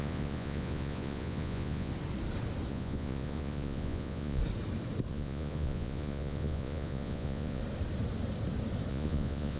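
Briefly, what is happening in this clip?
Steady rush of a small stream cascading over rocks, close by, with some wind noise on the microphone.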